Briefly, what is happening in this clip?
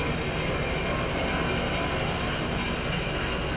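HO-scale brass F7 A-B diesel model set running on the track: a faint, steady whir of its electric motor and gearing, with a thin, constant whine.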